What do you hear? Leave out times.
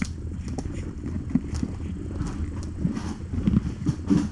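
Kittens moving and scuffling on soft bedding right by the microphone.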